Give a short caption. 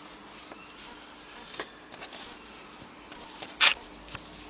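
Handling noises at an antique hand-crank sewing machine: a few brief, irregular clicks and fabric rustles.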